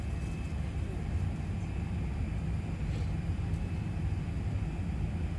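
Steady low rumble of an Airbus A380's engines and airflow heard inside the passenger cabin while the airliner is on approach, with a faint thin steady whine above it.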